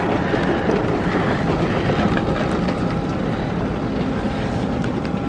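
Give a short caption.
Tunnel car wash heard from inside the car: a steady rush of water spraying onto the roof and windows as the drying agent is applied, over a low rumble of the wash machinery and a faint steady whine.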